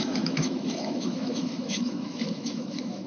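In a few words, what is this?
fly-tying tools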